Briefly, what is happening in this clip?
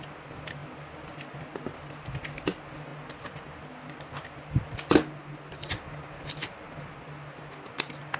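Hands handling photocards, clear plastic sleeves and a cardboard backing on a desk: scattered light taps, clicks and plastic crinkles.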